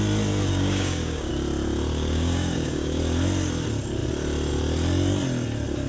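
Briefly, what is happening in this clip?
Yamaha Serow 225's air-cooled single-cylinder four-stroke engine under changing throttle on a dirt bike.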